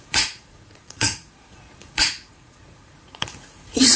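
Four sharp, separate clicks or snaps, about a second apart, with quiet between them.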